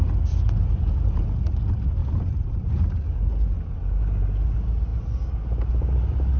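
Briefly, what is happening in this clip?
A vehicle engine running steadily with a droning hum.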